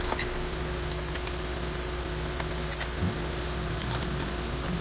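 Handling noise: a few light plastic clicks and taps as a Comfast outdoor Wi-Fi access point and its network cable are picked up and turned over on a desk, over a faint steady hum.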